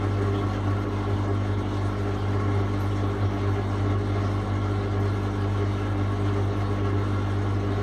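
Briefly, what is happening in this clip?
Reef aquarium's pump equipment humming steadily: a low electrical buzz with a row of overtones above it, over a faint wash of moving water.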